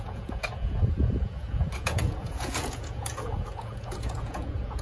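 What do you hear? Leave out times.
Chickens in a coop calling softly while a chicken hook is worked in among them to catch a rooster by the leg.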